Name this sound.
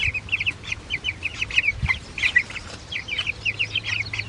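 chicks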